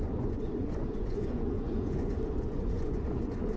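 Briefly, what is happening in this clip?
Steady low rumble of wind buffeting the microphone of a camera riding on a moving bicycle, with a few light knocks.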